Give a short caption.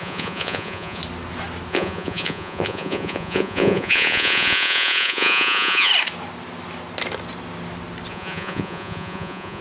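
Milwaukee M18 FUEL 3/4-inch cordless impact wrench hammering forklift wheel nuts loose.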